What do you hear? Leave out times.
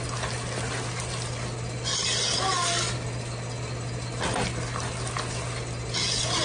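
A spatula stirring quick oats into a thick chocolate and peanut butter mixture in a stainless steel pot, coating the oats.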